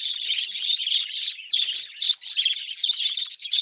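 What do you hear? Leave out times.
A flock of budgerigars chattering and chirping continuously.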